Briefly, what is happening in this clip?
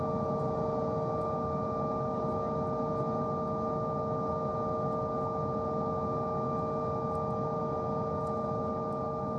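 Cabin noise of a Bombardier CRJ900 taxiing, with its rear-mounted GE CF34 jet engines at idle.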